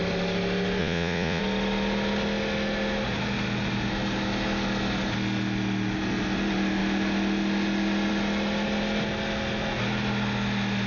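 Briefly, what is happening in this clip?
Yamaha MT-10's 998 cc crossplane inline-four engine under way, its revs climbing and falling in turn.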